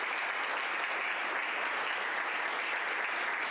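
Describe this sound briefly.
Audience applauding steadily for a speaker who has just been introduced.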